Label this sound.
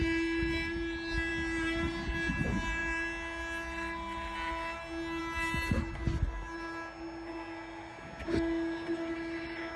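router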